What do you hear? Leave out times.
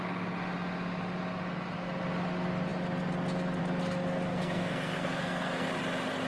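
Engines of a New Holland 1880 forage harvester and an International 966 Turbo tractor running steadily under load while chopping and blowing corn silage into a wagon. The drone is steady, with a few higher steady tones over it.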